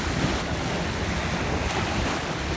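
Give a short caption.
Small sea waves washing onto the shore, with wind buffeting the microphone. A faint steady low hum comes and goes underneath.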